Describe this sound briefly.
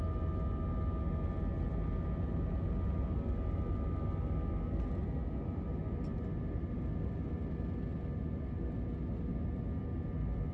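Airbus A320 cabin noise on the takeoff roll, heard from a window seat over the wing: the jet engines at takeoff thrust give a steady whine over a heavy low rumble.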